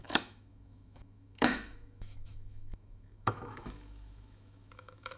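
Capsule espresso machine being worked by hand: a few sharp plastic clacks as its lever is lifted and pressed shut on a capsule, then near the end a short buzzing hum as the pump starts pushing espresso through.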